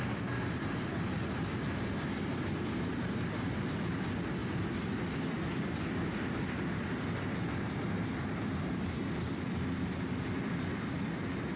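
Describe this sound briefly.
Container freight train rolling past: a steady rumble of steel wheels on rail from a long line of loaded container wagons, with continuous wheel clatter.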